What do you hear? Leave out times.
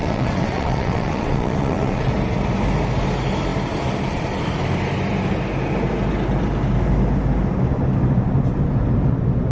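Steady travel noise from inside a moving vehicle.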